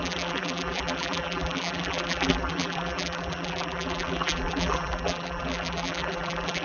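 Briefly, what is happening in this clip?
Creek water rushing steadily, an even hiss that holds at the same level throughout. A few faint short clicks and knocks sound over it now and then.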